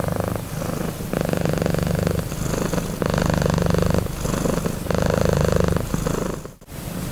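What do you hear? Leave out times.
Domestic cat purring steadily and quietly, the purr swelling and easing with each breath in and out.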